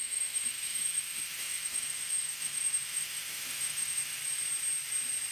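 Home-made fluid extractor running steadily, a loud hiss with a continuous high whistle, as it sucks power-steering fluid out of the reservoir through a thin hose.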